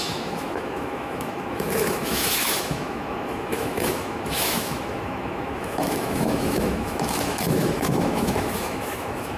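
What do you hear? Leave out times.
A cardboard box being opened by hand: a blade slitting the packing tape, tape peeling away and the cardboard flaps rasping and rustling, with a few sharp cracks and small clicks.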